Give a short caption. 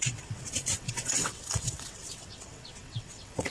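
Light scattered rustles and small taps of paper and double-sided tape being handled and cut with a snap-off utility knife on a cutting mat.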